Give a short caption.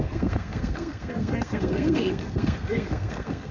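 Wheels of a pulled folding wagon and a towed cooler rumbling and crunching over a gravel path, with wind buffeting the microphone.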